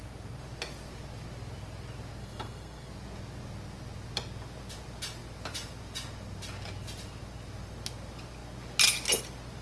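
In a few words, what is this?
carburetor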